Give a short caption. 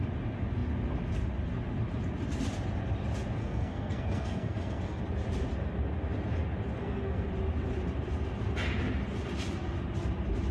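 Senboku Rapid Railway 7020 series electric train running along the line, heard from inside the cab.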